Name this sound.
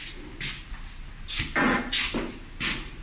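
footsteps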